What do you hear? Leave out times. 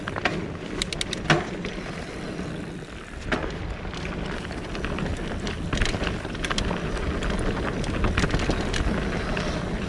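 Mountain bike riding fast down a dirt singletrack: a steady rush of tyres on dirt and air past the camera, with frequent sharp clicks and clatters as the bike rattles over bumps and roots.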